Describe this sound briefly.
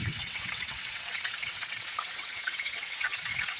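Flour-coated chicken pieces deep-frying in a wok of hot oil: a steady sizzle with crackling.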